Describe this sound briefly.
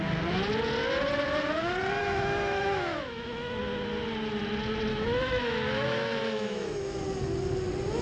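FPV racing quadcopter's brushless motors and propellers whining.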